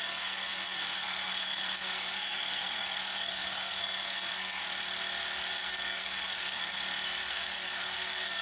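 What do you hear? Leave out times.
Mi portable electric air compressor running steadily as it pumps air into a ball through its hose, a constant motor buzz with a high whine.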